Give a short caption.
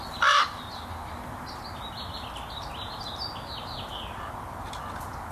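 American crows cawing in series of short repeated caws.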